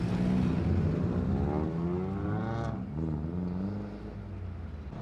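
A modified car accelerating hard. Its engine revs climb steeply for about a second and a half, then cut off sharply about three seconds in with a short crack as the driver shifts or lifts off. The note then drops and fades, with other engines running steadily underneath.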